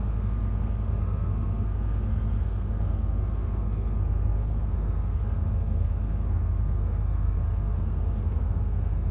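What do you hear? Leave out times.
Scania N230UD OmniCity bus's diesel engine and drivetrain running steadily on the move, heard from inside the bus as a deep drone with road noise.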